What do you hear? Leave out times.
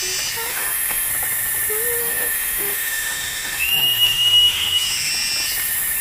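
Forest insect chorus: a steady high drone and a constant whistling tone.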